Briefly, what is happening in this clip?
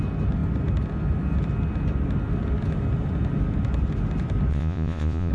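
Airbus A318 jet engine cabin noise heard through the window seat over the wing: a steady low rumble with a faint even whine above it, the CFM56 engines at low, unchanging taxi power. Occasional small ticks and rattles sound over it.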